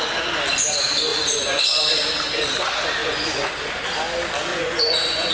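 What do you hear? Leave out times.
Table tennis hall during play: celluloid-type balls clicking on tables and paddles from several matches at once, over a general murmur of voices and short high squeaks across the hall.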